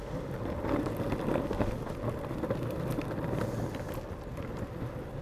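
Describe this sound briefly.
Longboard wheels rolling over a rough, gritty tarmac path: a continuous rumbling grind that swells and eases as the speed changes.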